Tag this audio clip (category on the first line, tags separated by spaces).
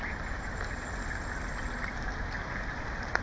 Soundscapes > Nature
phenological-recording raspberry-pi